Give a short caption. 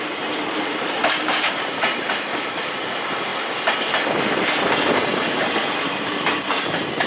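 Freight train of container wagons rolling past close by as it pulls out, its wheels clacking over the rail joints in a steady, continuous rattle.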